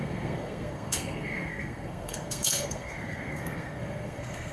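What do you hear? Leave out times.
Hinged stainless-steel hand-held citrus squeezer pressing lemon halves over a glass: a few faint sharp metallic clicks.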